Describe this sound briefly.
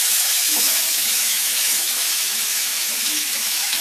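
Sliced onions, tomatoes and mushrooms sizzling in olive oil in a frying pan on a gas burner as they are stirred, a steady hiss.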